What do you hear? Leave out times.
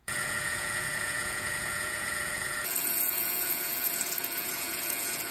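Metal lathe running with a cutting tool turning a round metal part in the chuck: a loud, steady machining noise with a constant whine.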